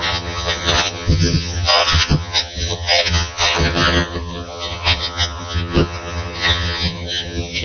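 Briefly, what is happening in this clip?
Hands working with plastic plant pots and potting soil during repotting: irregular scrapes, clicks and crackles.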